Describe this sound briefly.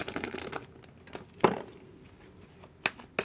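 Hands kneading and pressing a sticky fish bait dough on an enamel plate: a run of sharp wet clicks and smacks as the fingers squeeze and pull at the paste.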